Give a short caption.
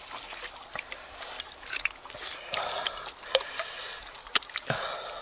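Bare hands scooping and slapping wet mud and shallow river water, with irregular squelches, splashes and dripping.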